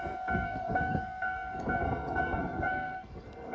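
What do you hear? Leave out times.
A train runs past.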